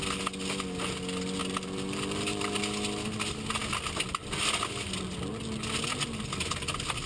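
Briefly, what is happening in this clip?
Historic Mk1 Mini Cooper S rally car heard from inside the cabin at speed on gravel.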